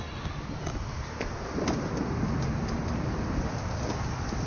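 Street traffic noise with wind rumbling on the microphone.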